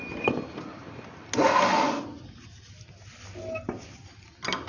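Drill press bit biting briefly into a cast metal part: a short rasping burst about one and a half seconds in. Light metal clicks of handling near the end.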